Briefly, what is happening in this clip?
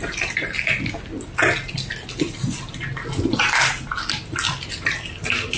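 Dogs eating raw duck meat: wet, irregular chewing, smacking and licking sounds.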